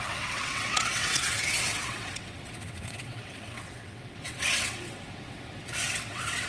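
Mini 1/14 Vaterra Kalahari RC car driving through shallow flowing water: a steady splashing hiss with a faint electric-motor whine that rises as it speeds up, and two brief louder rushes of noise in the second half.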